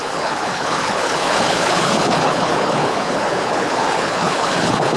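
Sea surf and wind on the microphone: a steady rushing noise that grows a little louder about one and a half seconds in, with a faint tick near the end.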